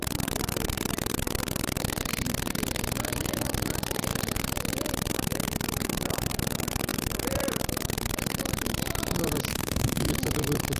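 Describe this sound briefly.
Loud, steady hiss of a poor-quality recording that covers everything.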